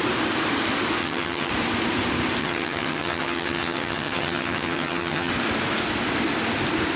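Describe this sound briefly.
Heavy rain pouring down steadily onto a flooded paved lane, an even, unbroken hiss of falling and splashing water.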